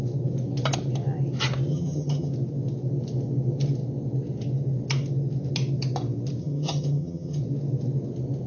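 A steady low hum with several sharp clicks and taps scattered through it.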